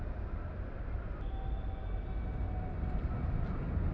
A soundwalk in the demonstration, then up on the roof of the parking 58, air conditionning system and back in the street.